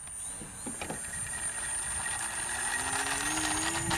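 Electric motor and propeller of a small balsa RC plane (Dancing Wings Savage Bobber) running under throttle, with a steady high whine and a lower drone that rises in pitch through the second half as it speeds up on its takeoff roll.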